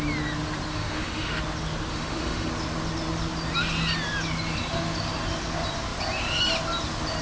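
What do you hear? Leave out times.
Birds calling: short high chirps and calls scattered throughout, over a low steady hum.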